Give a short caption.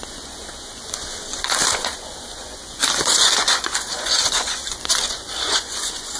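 A cat biting, clawing and tearing a sheet of paper.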